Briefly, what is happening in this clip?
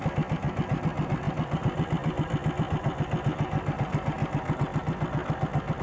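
A small boat's motor running steadily at low trolling speed, an even, fast low throb that holds constant.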